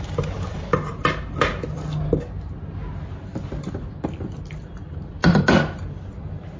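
Wooden spatula knocking and scraping against stainless-steel cookware as thick chicken curry is scooped from a pressure cooker into a steel bowl and spread out. It comes as a string of sharp knocks, the loudest a pair about five seconds in.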